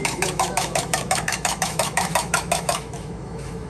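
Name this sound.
utensil clinking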